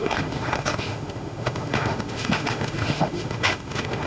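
Dell Inspiron 5391's bottom cover being pried off by hand: a string of irregular sharp clicks as its snap clips release, the loudest a little past the middle.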